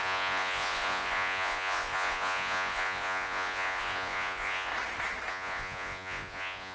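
Audience applauding, the clapping stopping near the end.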